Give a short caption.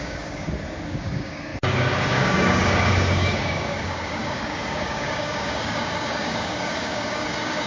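A Class 66 diesel freight locomotive passes close by with its engine running. After a cut comes a long freight train of open box wagons.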